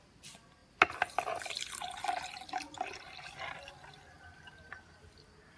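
Milk poured from a ceramic mug into a stainless-steel mixer-grinder jar, splashing onto avocado pieces. It begins with a sharp knock about half a second in and splashes for about three seconds, then dies down to a faint trickle.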